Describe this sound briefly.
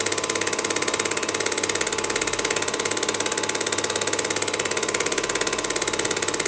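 Home-movie film projector running: a steady mechanical whir with an even high hiss.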